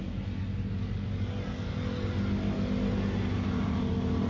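Motor vehicle engine running, its low hum growing louder toward the end.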